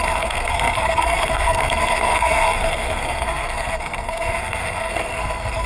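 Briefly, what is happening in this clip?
BMW R1200GS Adventure motorcycle's boxer twin engine running while riding a dirt road, with a dense patter of small ticks over a steady drone.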